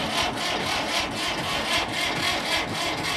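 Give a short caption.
Fiat 480 tractor's three-cylinder diesel engine running just after a cold start from long standing, with an even pulsing beat.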